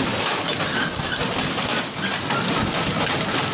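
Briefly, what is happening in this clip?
Clatter of a hinge packing line: a packing machine running while steel concealed cabinet hinges clink and rattle as they are handled, a dense stream of clicks and knocks over a steady rush.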